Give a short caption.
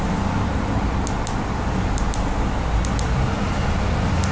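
Small sharp clicks from the buttons of an Astrolux K1 keychain flashlight being pressed to switch it on and cycle its modes, about a dozen clicks in short runs, over a steady low rumble.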